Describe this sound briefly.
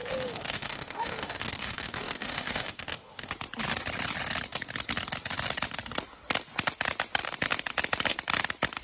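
A ground fireworks fountain burning.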